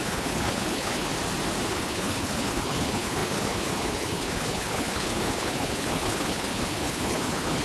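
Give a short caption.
Steady rushing hiss of falling water from small forest waterfalls and a cascade pouring over boulders.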